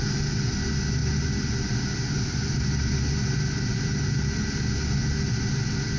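Steady drone of the cooling fans of GPU cryptocurrency mining rigs running, with a constant low hum and a faint steady high whine.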